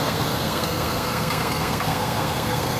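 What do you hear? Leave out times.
N gauge model Class 47 locomotive running along the track with its coaches: a steady small-motor whirr and wheel noise on the rails.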